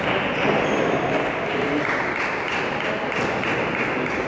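Table tennis balls ticking off bats and tables at neighbouring matches, a scattering of light, irregular clicks. Under them runs a steady hiss of background noise in the large hall.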